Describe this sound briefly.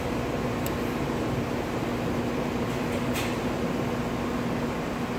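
Steady machine hum with a hiss, the room's constant background noise.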